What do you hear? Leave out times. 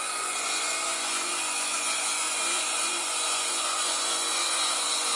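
Bosch GKS 185-LI cordless brushless circular saw with a Top Precision Multi Material blade cutting through 18 mm chipboard: a steady high motor whine with the rasp of the blade in the board.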